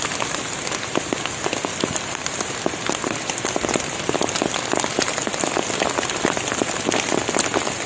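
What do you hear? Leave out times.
Rain falling on forest foliage and leaf litter.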